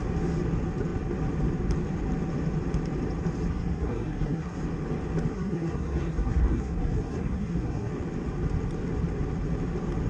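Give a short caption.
Steady rush of wind and rolling noise from a road bicycle moving at racing speed in a criterium, heard from a camera riding with the pack.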